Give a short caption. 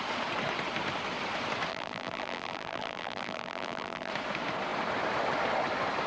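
Miniature BR Standard Class 4 steam locomotive running on the track, its wheels clattering and rattling over the rails.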